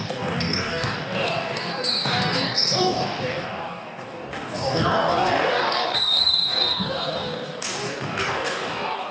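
Youth basketball game in a school gym: the ball bouncing on the hardwood floor, sneakers squeaking, and the voices of players and spectators. A short steady referee's whistle blast comes about six seconds in.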